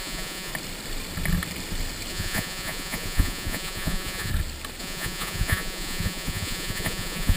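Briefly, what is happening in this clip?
Dirt bike rolling down a rough, dusty trail: wind rumbling on the microphone.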